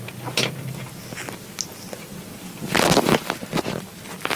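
A bag being handled and cut at with scissors: a few faint clicks, then a burst of crunchy crinkling about three seconds in and more near the end, as the bag resists opening.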